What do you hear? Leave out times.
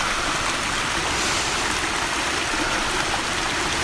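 Water running steadily in a stream.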